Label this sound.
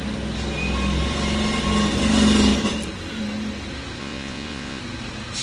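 vehicle engine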